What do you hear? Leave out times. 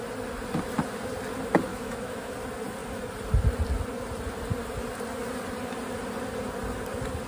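A colony of honey bees buzzing around an open hive and its pulled frames, a steady droning hum.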